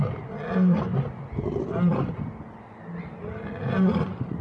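Lioness calling in a series of short roars, one about every second, each a brief pitched call.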